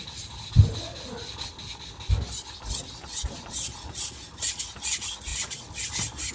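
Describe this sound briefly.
Knife of very hard steel (about 65–66 Rockwell) being sharpened on a Shapton Pro whetstone.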